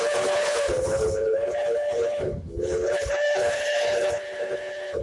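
Steam locomotive's three-chime whistle blowing two long blasts, the second beginning about two and a half seconds in, with steam hiss over the chord.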